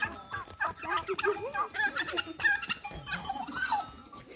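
Poultry calling: a run of many short, pitched clucks and calls in quick succession.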